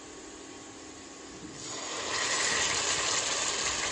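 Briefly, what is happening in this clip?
Masala frying in a kadhai, a steady sizzle over a faint steady hum.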